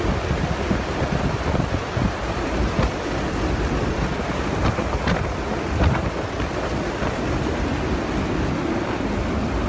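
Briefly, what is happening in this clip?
Loud, steady rush of airflow and engine noise at the open rear cargo ramp of a military transport aircraft in flight.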